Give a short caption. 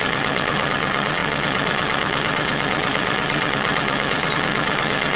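Stihl chainsaw cutting into a standing tree trunk. The engine note rises and wavers under load in several spells of cutting, and runs more steadily between them.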